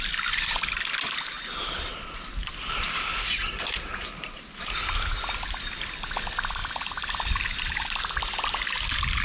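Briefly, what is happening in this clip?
Soft water gurgling and trickling as a topwater lure is worked across calm water beside a kayak, with a few sharp clicks.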